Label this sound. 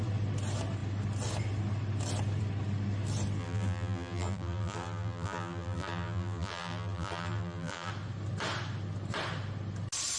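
chopping and frying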